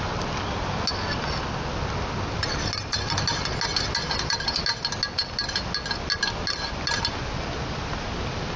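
Metal spoon stirring tea in a mug, clinking against its side: one clink, then a quick run of ringing clinks lasting a few seconds.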